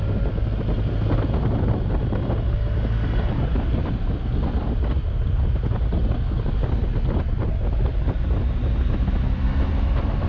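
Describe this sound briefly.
Wind rushing over the microphone of a moving motorcycle, with the engine faintly heard underneath; its pitch rises and falls a couple of times with the throttle.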